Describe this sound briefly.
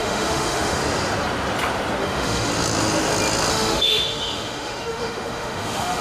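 Busy outdoor street ambience: a steady wash of traffic noise with indistinct background voices.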